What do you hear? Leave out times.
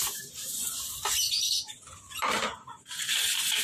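Sawdust bedding being poured and scattered from a plastic scoop onto a cage floor.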